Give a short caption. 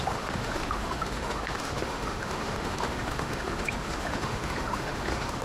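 Steady rain falling on a lake: an even hiss of rainfall with many individual drops standing out as sharp ticks.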